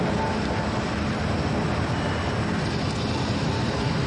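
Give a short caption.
Vintage electric tram running along its track: a steady rumble of steel wheels on rails and traction motors as the car passes.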